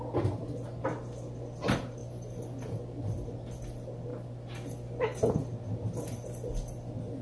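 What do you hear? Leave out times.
A grey tabby cat and a tortoiseshell kitten play-fighting on a tile floor: scuffling with several sharp knocks and thumps.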